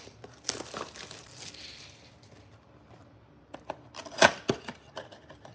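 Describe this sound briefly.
A Panini Prizm blaster box of trading cards being torn open and its foil-wrapped card packs pulled out and handled: irregular tearing and crinkling with several sharp snaps of cardboard and wrapper.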